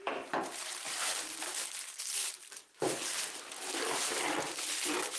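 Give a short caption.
Plastic packaging crinkling and cardboard box flaps rustling as a boxed blender is unpacked by hand, with many small taps and knocks.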